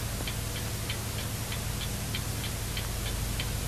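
Clock ticking steadily and faintly, about three ticks a second, over a low steady hum.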